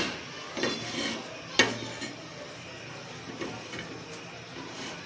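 An aluminium frying pan knocking and clicking a few times against the gas stove's grate as it is held and shifted while its oil heats, over a steady low hiss.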